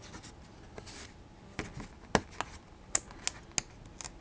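Scattered sharp clicks and taps at irregular intervals: fingers handling a cardstock cutout and pressing foam adhesive pop dots onto it.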